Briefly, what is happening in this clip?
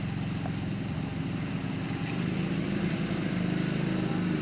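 Quad bike (ATV) engine running close by at low, steady revs.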